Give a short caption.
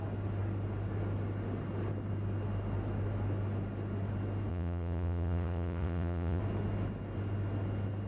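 A tour boat's engine running with a steady low hum under a rush of wind and water.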